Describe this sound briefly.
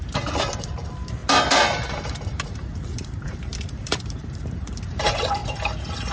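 Wood campfire crackling, with irregular sharp pops and snaps.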